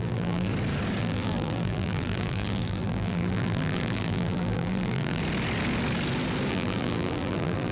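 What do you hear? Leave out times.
Harley-Davidson motorcycles' V-twin engines running loudly at low speed as a procession of bikes rides past one after another, with gentle rises in pitch as riders open the throttle.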